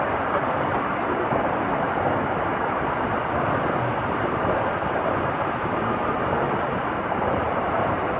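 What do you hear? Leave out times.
Steady, even rumble of traffic noise from the elevated highway overhead.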